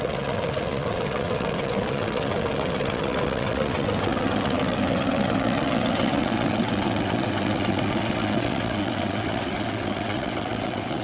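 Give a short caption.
Baldwin S12 switcher locomotive's diesel engine running at a steady low throttle as the locomotive rolls slowly past.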